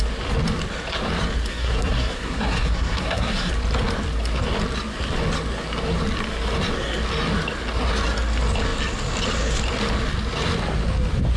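Wind buffeting the microphone of a camera carried on a bicycle ride: a steady, heavy low rumble, with scattered light clicks and rattles from the bike over the road.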